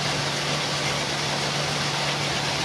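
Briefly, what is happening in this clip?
Feucht OB Future II fallen-fruit harvester running steadily, its engine humming under the noise of its rotating pickup brushes and rollers sweeping apples off the grass.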